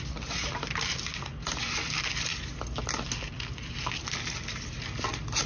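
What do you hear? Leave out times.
A plastic wrapper being peeled and torn off a hard plastic toy capsule ball, crinkling, with many light clicks and taps of fingernails on the plastic.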